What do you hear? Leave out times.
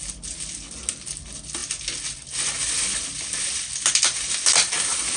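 Bubble wrap and packing tape being torn and crumpled by hand, in irregular rustles and rips.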